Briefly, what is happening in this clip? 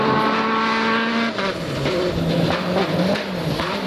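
Rally car engines revving hard in several passes cut one after another. The engine note climbs and drops with each gear change, with stretches of rushing tyre and gravel noise between.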